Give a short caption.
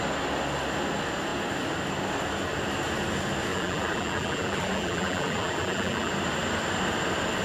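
ThyssenKrupp TIME machine-room-less traction elevator heard from inside the cab as it travels upward: a steady rushing ride noise with a faint high-pitched whine.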